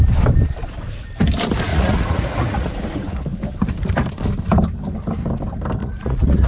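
Wind buffeting the microphone on an open boat, a steady low rumble, with one sharp knock about a second in and a few lighter knocks and clicks a few seconds later.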